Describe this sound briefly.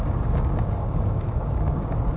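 Car tyres rumbling over a cobblestone road, heard from inside the cabin, with scattered light knocks and rattles.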